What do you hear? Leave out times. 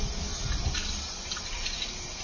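Aerosol spray-paint can hissing.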